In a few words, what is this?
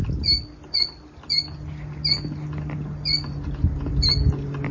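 animal call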